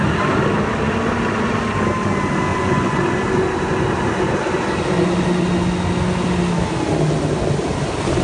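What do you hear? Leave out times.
Mercury Racing 400R supercharged outboard accelerating hard.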